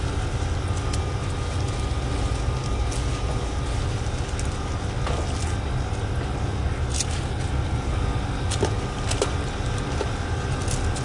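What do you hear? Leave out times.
Scattered small clicks and rustles of live prawns' shells and bamboo skewers being handled and pushed through, over a steady low machine hum.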